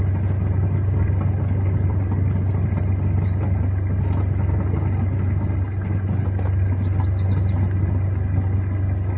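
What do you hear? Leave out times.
Water running steadily through a hose into a pop-up camper's fresh-water fill inlet as the tank fills, over a steady low hum.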